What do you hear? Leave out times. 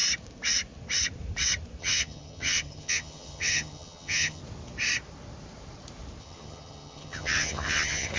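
Domestic ducks quacking.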